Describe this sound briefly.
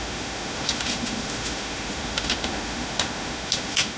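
The plastic screen bezel of an Acer Nitro 5 laptop being pressed onto the display lid.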